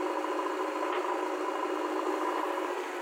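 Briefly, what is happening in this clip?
JCB 3DX backhoe loader's diesel engine running steadily under load as the backhoe arm digs and swings.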